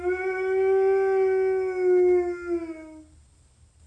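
A man's long, loud wail, one held note of about three and a half seconds that drops a little in pitch as it trails off.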